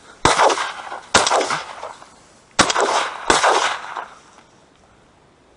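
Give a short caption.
Five shotgun shots.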